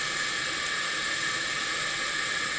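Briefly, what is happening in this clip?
Steady hiss of air with a faint whine: a small electric forge blower running, forcing air into the fire while the blade heats for hardening.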